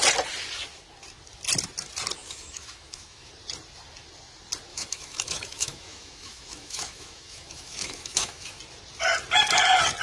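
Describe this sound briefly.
Pliers clicking and scraping on enamelled copper wire as the old windings are worked out of a pool pump motor's stator, in short irregular clicks throughout.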